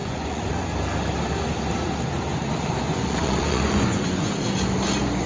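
Isuzu diesel roll-off container truck driving past, its engine and tyre noise growing louder as it comes near and loudest about three and a half to four and a half seconds in.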